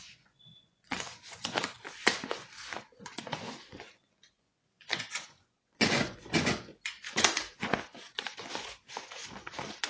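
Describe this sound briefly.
Sheets of paper rustling and sliding as they are handled and fed into the carriage of a Facit manual typewriter, with occasional knocks and clicks from the carriage and platen. The sounds come in uneven bursts with short pauses.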